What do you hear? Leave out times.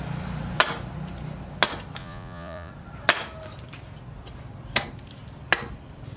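Hatchet chopping into a block of wood on a stump, one sharp strike after another.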